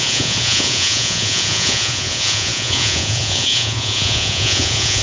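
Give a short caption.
Shredded cabbage, carrot and beans sizzling in oil and chilli paste in a metal wok while a steel spatula stirs them, scraping across the pan in repeated strokes.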